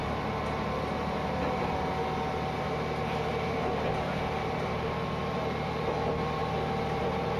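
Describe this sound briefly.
Diesel railcar's engine running steadily as it travels along the track, with the rumble and noise of the moving train.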